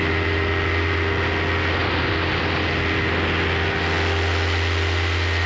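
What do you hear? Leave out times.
Paramotor engine and propeller running steadily under climb power: a loud, unbroken deep drone with steady hum tones.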